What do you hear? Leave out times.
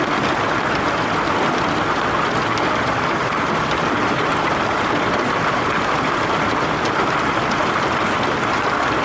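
Steady rain falling, an even wash of noise with the odd sharper drop ticking through it.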